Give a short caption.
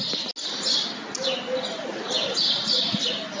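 Small songbirds chirping busily: quick, repeated bursts of high notes, with a few sharp clicks among them.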